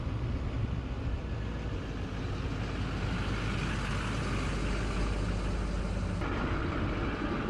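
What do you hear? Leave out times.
Pickup truck driving off-road over a dirt track: steady engine running with tyre and wind noise.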